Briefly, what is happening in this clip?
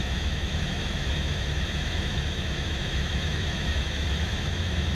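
Luscombe 8A light airplane in flight: a steady drone of its piston engine and propeller under a loud rush of wind over an outside-mounted microphone.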